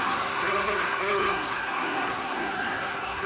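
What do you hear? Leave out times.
Small electric motor of a homemade RC jet boat whining steadily as the boat runs through the water, over a hiss of water spray.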